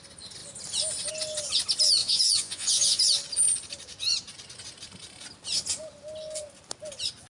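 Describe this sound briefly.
A colony of weaver birds chattering at their hanging woven nests: several bouts of fast, high-pitched chatter, broken by short pauses. A lower, short note repeats at intervals through it.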